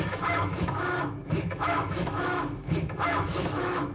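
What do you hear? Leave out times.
Cricut Maker cutting machine running its calibration cut.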